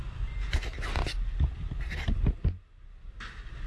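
Motor scooter rolling slowly, heard from the rider's camera: a low rumble with a string of knocks and bumps in the first few seconds, then a sudden short drop-out before the rumble returns.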